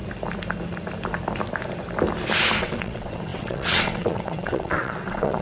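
Sweet corn soup simmering in a stainless steel pan with faint scattered popping, stirred with a long spatula after cornflour slurry is added: two short scraping swishes, about two and a half and four seconds in. A steady low hum runs underneath.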